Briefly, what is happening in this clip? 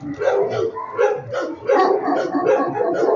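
Dogs barking almost without pause in a shelter kennel, with many sharp close clicks and crunches as a dog eats dry kibble from a metal tray.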